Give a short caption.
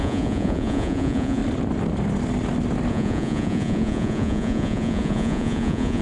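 Racing kart engine heard from onboard, running hard at high revs, its pitch climbing slowly as the kart gains speed.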